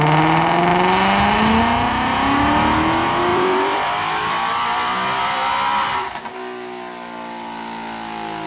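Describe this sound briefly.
Supercharged Ford Mustang GT 5.0 V8 pulled at full throttle on a chassis dyno, its revs climbing steadily.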